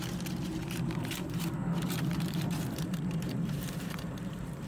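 Paper wrapper crackling and rustling as a wrapped cheesesteak sandwich is handled and turned over, over a steady low hum.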